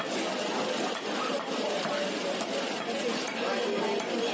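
A heavy knife chopping and scraping raw chicken on a wooden tree-stump chopping block: a handful of sharp, irregular knocks over steady market background noise with faint voices.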